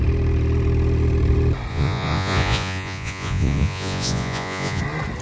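Snowmobile engine held at steady high revs while the sled is stuck in deep snow. A little over one and a half seconds in it cuts off abruptly to a quieter engine note that rises and falls, with scattered short crackles over it.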